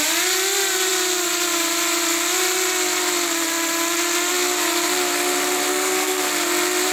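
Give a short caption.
Brushless motors and propellers of an FPV quadcopter whining, heard from a camera mounted on the quad, with a rushing hiss of air behind. The pitch mostly holds steady, but dips sharply and climbs back a few times.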